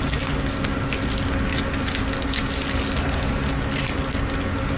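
Bearings in their packet being handled: faint scattered clicks and plastic rustling, over a steady low hum.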